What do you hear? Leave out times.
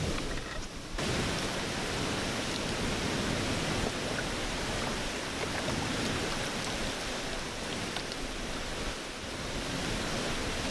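Loud, steady rush of a waterfall and fast-flowing creek water.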